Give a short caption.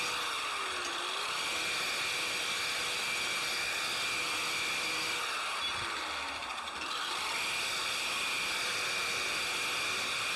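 A few knocks.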